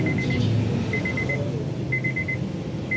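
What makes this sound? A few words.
car chime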